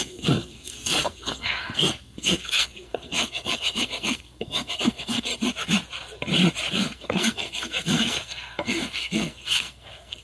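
Steel hoof rasp drawn back and forth across the bottom of a horse's front hoof in quick repeated rasping strokes, about two a second. The strokes stop shortly before the end.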